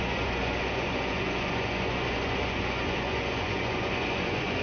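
Steady hiss and low hum of a Long Island Rail Road M9 railcar, heard from inside its small restroom.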